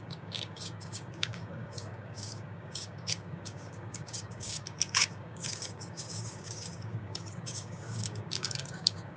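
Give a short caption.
Origami paper being folded and creased by hand: faint, scattered crinkling, scraping and small clicks of paper, over a low steady hum.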